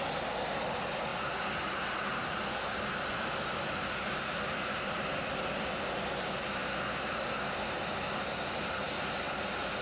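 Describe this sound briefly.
Abrasive sandblasting nozzle blasting continuously against the steel rudder and skeg of a narrowboat: a loud, steady hiss of compressed air and grit stripping epoxy paint from the steel.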